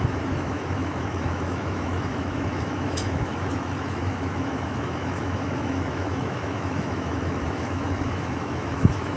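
Steady low mechanical hum, with a few soft knocks near the end.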